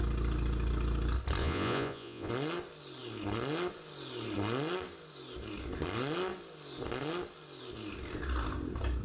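Toyota 1JZ inline-six in a drift truck, heard at its side-exit exhaust through the bedside: idling, then blipped about six times in quick succession, each rev rising and dropping away, before settling back to a steady idle near the end.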